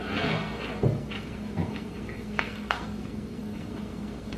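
Bites and chewing of white-coated creme sandwich cookies: a few short, soft crunches and clicks.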